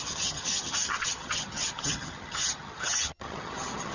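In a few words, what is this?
brush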